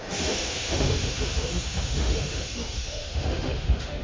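Electric train starting to pull away from a station: a loud steady hiss starts suddenly a moment in and cuts off abruptly near the end, over the low rumble of the train getting under way.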